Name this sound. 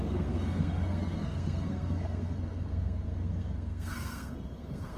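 passenger train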